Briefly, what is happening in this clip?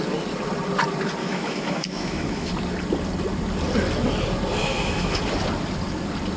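A fishing boat's engine runs steadily while wind buffets the microphone in gusts, with scattered small clicks and taps from handling the baitcasting rod and reel.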